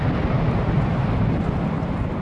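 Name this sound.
jet aircraft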